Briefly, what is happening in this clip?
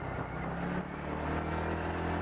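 Motorbike engine running under the rider.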